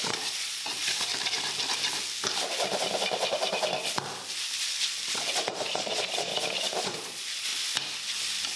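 Egg noodles and vegetables sizzling in a wok on high heat with sauce just added, tossed and stirred in swells every couple of seconds. A few sharp knocks come from the utensil striking the wok.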